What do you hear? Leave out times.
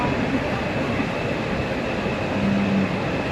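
Steady whirring noise of large overhead barn ventilation fans.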